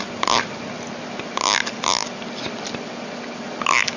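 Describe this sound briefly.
A fingernail strummed across the teeth of a plastic comb: about eight short rasping strokes, mostly in pairs.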